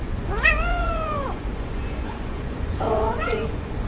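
A domestic cat meowing twice: one long meow about half a second in that rises and then slowly falls, and a shorter, wavering meow near the end.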